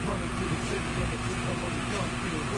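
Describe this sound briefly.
Steady background hum with one constant low tone and a rumble beneath it.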